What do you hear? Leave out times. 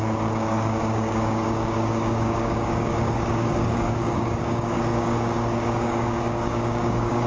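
Propeller aircraft engine droning steadily in flight, heard from on board.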